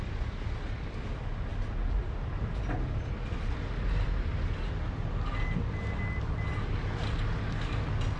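Steady low rumble of wind and movement noise on a helmet-mounted camera microphone while walking, with three short high beeps a little past the middle.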